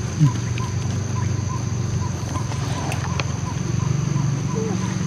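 Forest ambience: a steady high insect drone and a short chirp repeating about two to three times a second, with a few brief squeaks and two sharp clicks.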